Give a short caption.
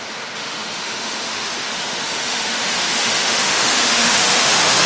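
Road traffic passing close by.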